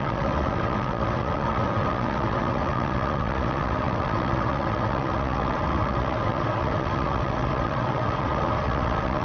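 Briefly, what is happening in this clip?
Front-loading washing machine running its final spin cycle at a steady speed: a constant motor whine over a low drum rumble.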